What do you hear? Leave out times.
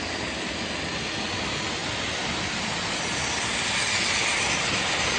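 Hornby OO gauge model trains running round the layout: a steady whirring rumble of small motors and wheels rolling on the track.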